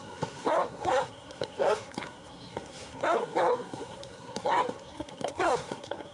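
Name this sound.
dog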